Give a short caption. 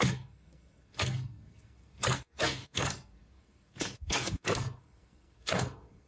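Hands squeezing and kneading slime.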